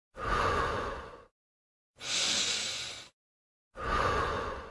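A man breathing hard with the effort of a dumbbell exercise: three evenly paced breaths about a second each, alternating between a lower, fuller breath and a hissier one, with short silent gaps between.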